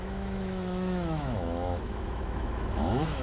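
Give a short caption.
An engine revved up and dropped back several times in quick rises and falls.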